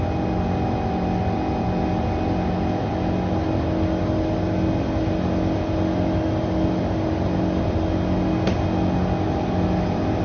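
Steady hum and whir of a stationary Kawasaki C151 MRT train car's onboard equipment while it stands at a station. A low hum tone swells and fades in an even pulse, and there is a single sharp click about eight and a half seconds in.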